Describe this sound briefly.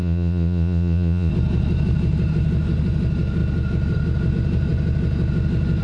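A 1955 Chevrolet pickup's LT1 V8, a 5.7-litre engine out of a 1995 Impala SS, idling steadily. A thin, steady whine sits above the engine note.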